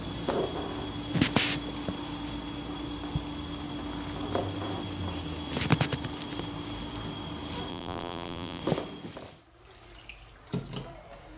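Hands massaging a man's head and neck, with faint handling sounds and three sharp clicks over a steady electrical hum. The hum stops abruptly about nine and a half seconds in.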